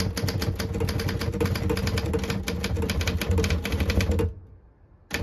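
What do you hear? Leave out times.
AMC (Alpina) manual portable typewriter being typed on at speed.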